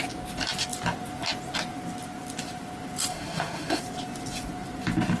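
Small plastic clicks and taps of Nendoroid figure parts being handled and fitted together, scattered irregularly, with a quick cluster of clicks near the end.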